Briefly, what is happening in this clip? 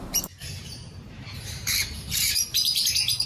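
Caged lutino peach-faced lovebirds chirping.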